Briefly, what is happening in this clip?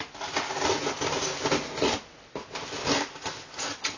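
Cardboard box being opened by hand: packing tape ripped and peeled off in several long rips, with a brief squeal from the tape, and clicks and knocks from the cardboard between them.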